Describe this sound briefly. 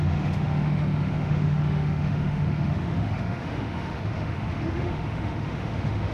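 Car interior noise while driving in heavy rain.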